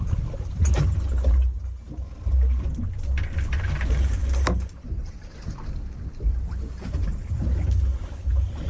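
Low, gusting rumble of wind on the microphone and a fishing boat on the open sea, with a few sharp knocks about half a second in and again around four and a half seconds in.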